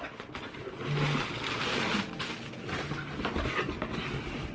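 Cardboard shipping box being opened by hand: flaps and packing rustling and scraping unevenly, with scattered small clicks.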